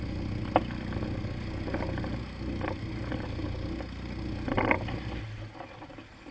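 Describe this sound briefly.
Small Suzuki 2.5 hp four-stroke outboard on a kayak.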